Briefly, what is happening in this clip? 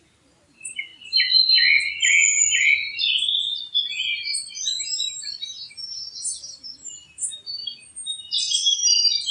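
Wild birds chirping and singing: short, varied whistled phrases and chirps with pauses between them, ending in a quick run of repeated falling notes.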